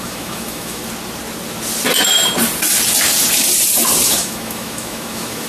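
A sharp clatter of a kitchen utensil at the sink with a brief metallic ring, then a kitchen tap running for about a second and a half as hands are rinsed.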